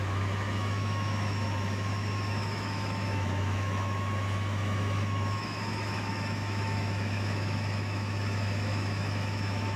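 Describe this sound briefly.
Track-laying machine running steadily: a loud low engine hum with a thin whine above it that wavers slightly in pitch.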